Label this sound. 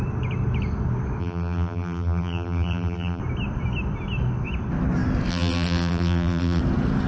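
ambient noise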